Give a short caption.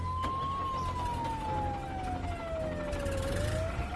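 Slow wailing siren.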